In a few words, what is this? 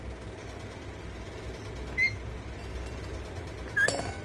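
parakeet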